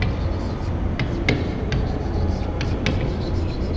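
Chalk writing on a chalkboard: faint scratches and sharp taps of the chalk strokes, about eight ticks spread irregularly through, over a low steady hum.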